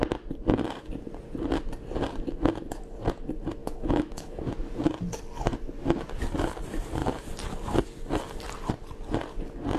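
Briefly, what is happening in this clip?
Matcha shaved ice being chewed and crunched close to a clip-on microphone: a dense, continuous run of crisp crackles as the ice crystals are crushed between the teeth.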